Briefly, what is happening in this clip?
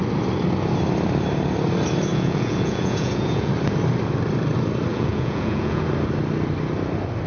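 Motorbike engine running amid city traffic, with cars and other motorbikes passing.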